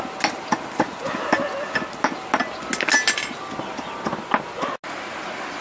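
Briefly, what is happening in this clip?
Irregular sharp knocks and clinks of food being worked by hand at a wooden table, with a few short chicken clucks.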